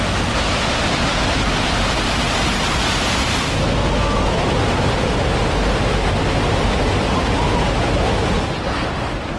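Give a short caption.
Steady, loud rush of artificial waterfalls pouring into a rapids-ride channel.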